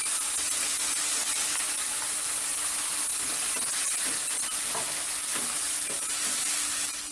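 Soaked moong dal and its water poured into hot oil and fried vegetables in a nonstick kadai, setting off a steady loud sizzle while a wooden spatula stirs and scrapes the pan. The sizzle drops off abruptly near the end.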